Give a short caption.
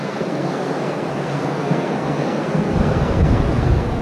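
Ocean surf washing steadily on a rocky, boulder-strewn shore.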